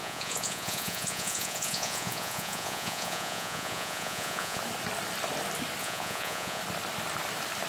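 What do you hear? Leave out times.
Thattai (flat rice-flour crackers) deep-frying in hot oil in an aluminium kadai.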